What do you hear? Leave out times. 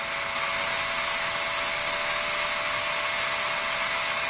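Electric handheld blower running steadily, blowing on the free-spinning metal scroll wheel of a Logitech G502 gaming mouse.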